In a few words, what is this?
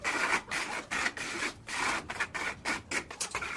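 trowel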